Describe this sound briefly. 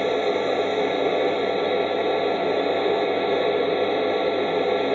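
Vacuum cleaner running steadily as its hose nozzle sucks up ants from the paving: a loud, even rush of air with a steady motor whine.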